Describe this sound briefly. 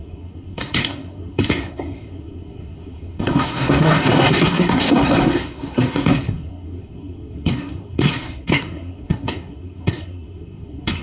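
Popcorn kernels popping in a covered pan, the pops knocking against the glass lid: sharp single pops at irregular intervals.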